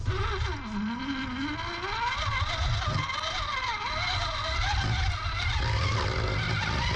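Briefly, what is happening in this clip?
RC rock crawler's motor and drivetrain whining as it crawls over dirt, the pitch wavering with the throttle over a heavy low rumble.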